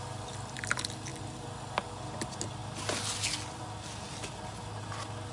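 A mesh brewing filter clicking against a ceramic mug as it is handled, a few small clicks, with a short wet swish of liquid about two and a half seconds in. A steady low hum runs underneath.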